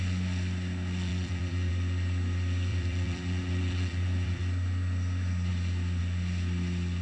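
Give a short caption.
RocHobby Waco RC biplane's electric motor and propeller running in flight, heard close up from the top wing: a loud, steady low drone with a thin, steady high whine over it.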